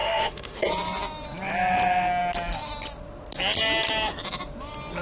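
A flock of sheep bleating, several separate calls one after another.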